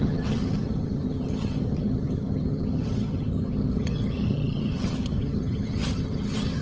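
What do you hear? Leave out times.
A steady low hum runs throughout, with a few faint bird chirps.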